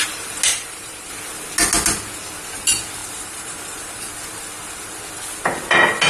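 A metal spoon scraping and knocking against a stainless-steel frying pan as minced beef and onion are stirred, with a quick run of taps about one and a half seconds in. A louder double clatter follows near the end, over a faint steady sizzle of the mince and onion frying.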